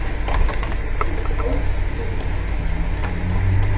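Computer keyboard and mouse clicks, a dozen or so short, sharp clicks at irregular spacing, over a low steady hum.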